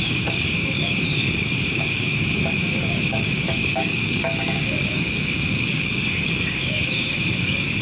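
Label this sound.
blowtorch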